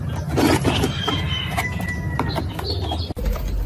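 Dirt-caked plastic radio cassette player handled and shifted on a wooden workbench, with a few light knocks. Faint high whistled tones sound in the background.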